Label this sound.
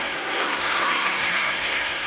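power saw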